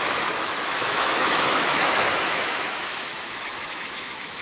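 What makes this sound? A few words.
ocean surf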